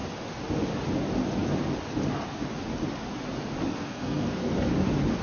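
Thunder rumbling in several swells over steady rain, easing off toward the end.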